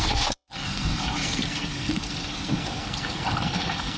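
Water lapping and trickling against the hull of a drifting fishing boat, a steady low wash with a few faint ticks. A loud, rough burst of noise in the first half-second cuts off suddenly.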